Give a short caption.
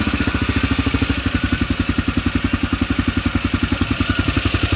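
Kawasaki KLR650 single-cylinder engine, fitted with a 42mm Mikuni flat-slide carburettor, running under way.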